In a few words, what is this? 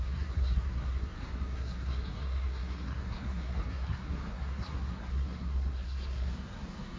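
bird chirps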